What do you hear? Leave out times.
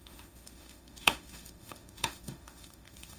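Metal spoon stirring a thick chili-paste seasoning in a glass bowl, scraping and clicking irregularly against the glass.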